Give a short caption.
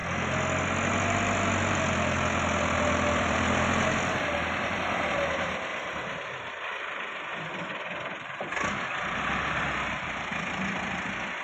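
Massey Ferguson tractor's diesel engine running as it pulls a brick-loaded trolley.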